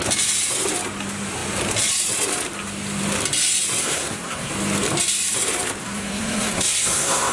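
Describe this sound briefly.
Vertical packing machine running, filling and sealing bags of seeds.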